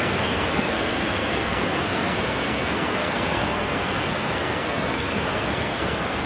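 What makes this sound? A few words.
wind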